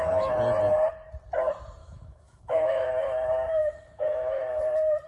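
Beagle baying on a rabbit's scent trail: three long drawn-out bawls of about a second each, with two short notes between them. This is the sound of a hound trailing a running rabbit.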